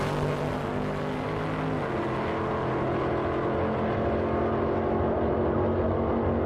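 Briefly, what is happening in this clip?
Two gasser drag cars, a 1951 Chevy Fleetline and a 1960 Ford Falcon, launch off the line at full throttle and accelerate down the drag strip.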